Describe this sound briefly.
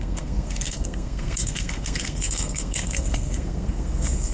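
Irregular light clicks and crackles.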